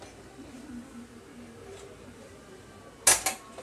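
A steel pot of sugar syrup lifted off a gas stove's metal pan supports gives a sharp double clank about three seconds in, with a brief ring after.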